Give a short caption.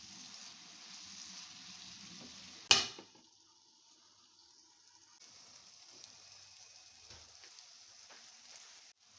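Okra and onions frying in a pan, a steady sizzle cut into short pieces.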